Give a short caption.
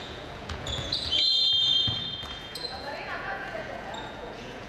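Handball game in an echoing sports hall: the ball thuds on the wooden floor, shoes squeak, and players and coaches shout.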